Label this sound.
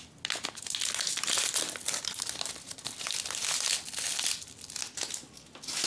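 snack wrapper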